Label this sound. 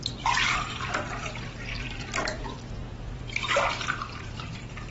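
paintbrush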